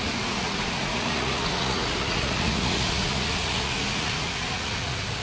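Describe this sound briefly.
A motor vehicle's engine passing close by.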